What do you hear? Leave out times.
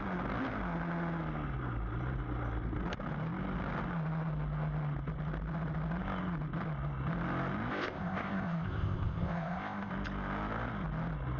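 Yamaha dirt bike engine running hard, its pitch rising and falling again and again as the throttle is opened and closed.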